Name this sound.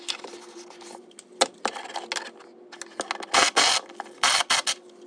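power tool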